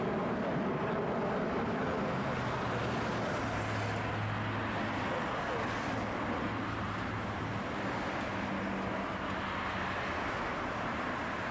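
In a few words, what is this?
jet engine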